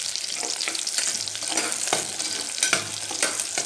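Shallots and curry leaves sizzling as they sauté in hot oil in a pressure cooker pot, frying toward golden brown. A steel ladle stirs them, scraping and clicking against the pot, with a few louder knocks in the second half.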